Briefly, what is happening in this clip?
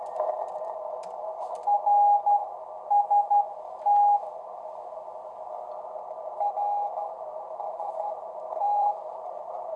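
Receiver audio from a homebuilt 1Watter QRP transceiver on the 40 m amateur band: steady band hiss with a Morse code (CW) signal keyed in groups of dots and dashes at one steady pitch.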